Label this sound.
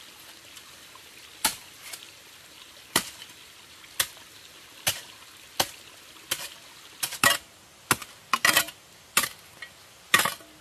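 chopping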